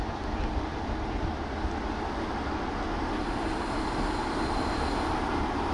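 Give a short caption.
A Class 45 'Peak' diesel-electric locomotive with a twin-bank Sulzer engine runs steadily as it comes into the platform and passes close by.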